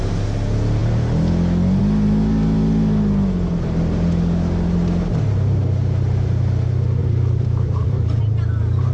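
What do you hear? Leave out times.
Polaris RZR side-by-side engine running on a trail.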